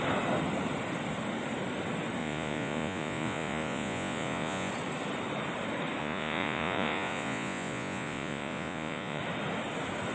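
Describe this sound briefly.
Ocean surf breaking and washing up a sandy beach: a steady rush of waves that swells a few times as bigger waves break.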